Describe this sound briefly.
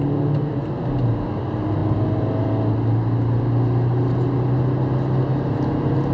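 Turbodiesel car engine idling.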